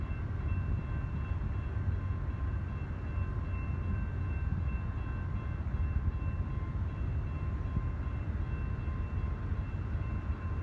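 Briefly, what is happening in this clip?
Freight train of autorack cars rumbling away down the track.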